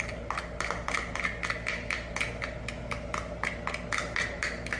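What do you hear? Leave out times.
Garlic being crushed by hand in the kitchen.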